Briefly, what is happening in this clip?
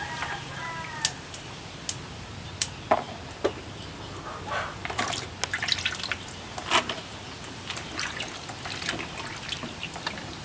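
Water splashing and dripping as yardlong beans and cucumbers are washed by hand in a plastic basin, with sharp taps and clicks as they are lifted out and handled.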